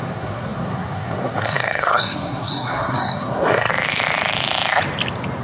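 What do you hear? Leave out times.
Wetland nature ambience.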